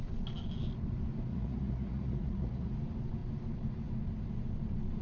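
Steady low rumble of a car driving, heard from inside the car: engine and road noise.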